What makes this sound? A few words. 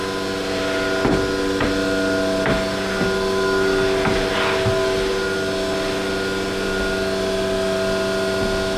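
plywood sheets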